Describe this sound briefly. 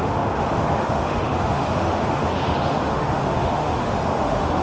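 Birds calling over a steady background hiss.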